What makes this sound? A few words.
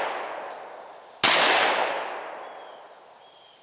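pistol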